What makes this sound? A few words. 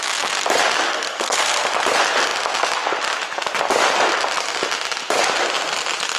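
fireworks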